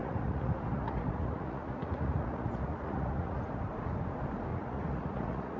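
Steady outdoor background noise: an uneven low rumble with hiss, and a few faint high chirps scattered through it.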